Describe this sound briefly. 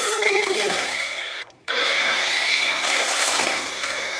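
Small electric motor of a remote-control toy car whining while it drives over a tile floor, with wheel noise.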